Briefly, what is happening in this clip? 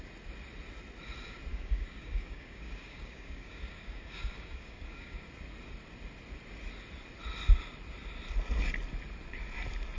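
Low, uneven rumble of wind on the microphone with scattered soft knocks.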